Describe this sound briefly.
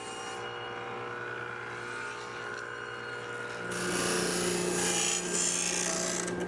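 Table saw running.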